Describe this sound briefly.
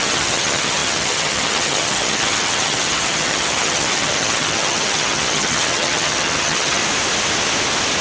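Loud, steady rushing hiss of airflow over a wing-mounted camera in flight, with no engine tone standing out and no change in level.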